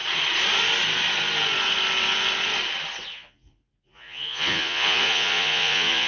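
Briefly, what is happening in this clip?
A big power drill running.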